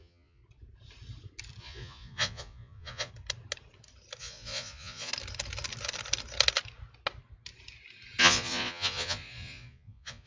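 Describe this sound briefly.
Small metallic clicks, taps and scrapes from a precision Phillips screwdriver working the screws that hold a laptop battery.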